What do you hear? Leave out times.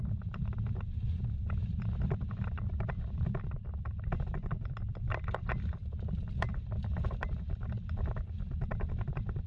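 Vehicle driving fast on a rough dirt road, heard from inside the cabin: a steady low rumble from the engine and tyres, with frequent rattles and knocks from bumps and gravel.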